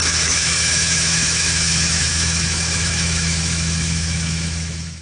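Cooked moong dal poured into a hot tempering of oil, mustard seeds, curry leaves and dried red chilli, hissing loudly as it hits the pan, then sizzling steadily over a steady low hum. The sound cuts off abruptly near the end.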